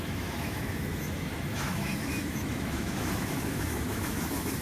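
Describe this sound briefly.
Double-stack container freight train rolling past at close range: a steady loud rumble of steel wheels on rail and well cars, with scattered clicks from the wheels.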